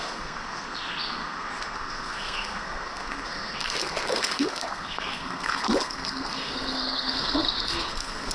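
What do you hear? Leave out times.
Steady rush of a small trout stream's flowing water.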